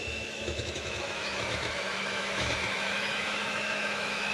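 Blender motor running steadily with a high whine; its pitch sags slightly about halfway through and picks up again.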